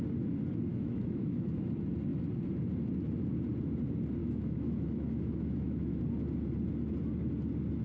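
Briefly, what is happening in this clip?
Jet airliner cabin noise heard from a window seat over the wing during the climb: a steady, loud low rumble of engines and airflow.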